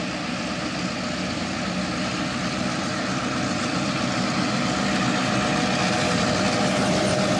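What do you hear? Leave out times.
Diesel locomotives of an approaching train, their engine drone growing steadily louder as the train draws near.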